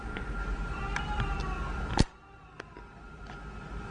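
A toddler's faint, distant voice wailing in another room, over a low room hum. About two seconds in comes a single sharp click, after which the background drops away.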